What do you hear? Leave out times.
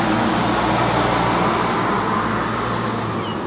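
A motor vehicle passing by.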